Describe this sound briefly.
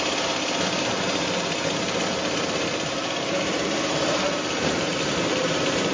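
Steady, loud din of metalworking machinery in a steel rod and wire workshop.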